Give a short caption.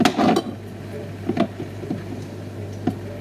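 Glass jars and containers knocking and clinking as someone rummages through a refrigerator's shelves: a handful of separate knocks.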